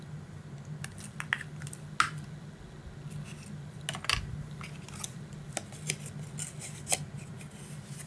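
Paper and cardstock being handled and pressed: scattered light taps, scrapes and rustles of a small paper pocket against the cutting mat, over a faint steady low hum.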